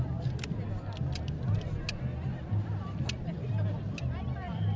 Breslauer Platz, Köln, Deutschland - Geisterzug / Ghosts Parade (Teil / Part 2)
Köln, Germany, 6 February 2016, ~20:00